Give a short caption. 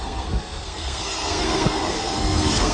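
Airbus A321neo jet airliner with Pratt & Whitney geared turbofan engines landing.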